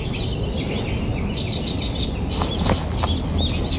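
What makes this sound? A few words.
undergrowth rustling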